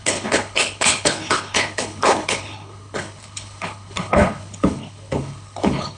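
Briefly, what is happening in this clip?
Toddler sucking water from a plastic baby bottle's teat.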